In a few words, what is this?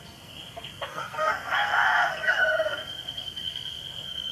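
rooster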